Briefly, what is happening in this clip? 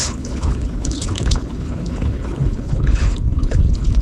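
Steady low rumble of wind and sea around an open fishing boat, with scattered small rustles and taps as a wet fishing net is handled and mackerel are pulled from its mesh.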